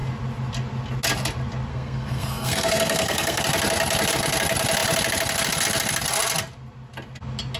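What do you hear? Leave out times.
Impact wrench hammering in two long bursts.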